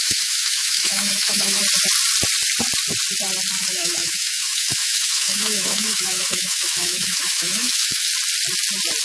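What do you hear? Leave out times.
Chicken pieces frying in hot oil in a non-stick pan: a steady sizzling hiss with frequent sharp pops and crackles.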